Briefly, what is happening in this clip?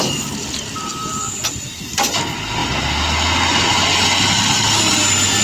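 Wheel loader's diesel engine revving up and settling again several times as it works a heap of gravel.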